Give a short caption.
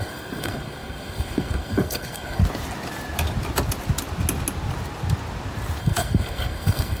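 Scattered knocks and clicks as the plastic hull and seats of a Porta-Bote folding boat are pressed and snapped into place during assembly.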